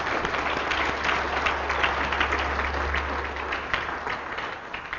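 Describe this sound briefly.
A congregation applauding.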